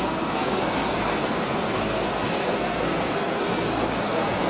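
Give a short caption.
Steady, muffled airport rumble heard from inside a terminal through window glass, with no distinct events.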